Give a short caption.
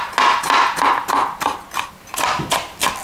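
Chef's knife slicing a red bell pepper into strips on a wooden cutting board.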